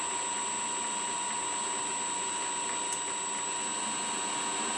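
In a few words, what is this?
lathe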